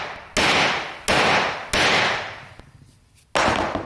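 Steel claw hammer striking a spring-loaded metal tool held against a glued walnut-and-maple block. There are four hard blows, each ringing briefly, with a longer pause before the last. The glue joint does not crack.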